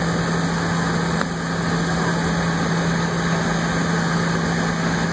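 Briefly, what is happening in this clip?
Steady cabin noise of a jet airliner taxiing with its engines at idle: an even rushing hiss over a constant low hum.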